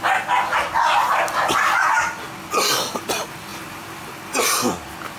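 A person coughing: two sharp coughs about two seconds apart, after a run of shorter scattered sounds.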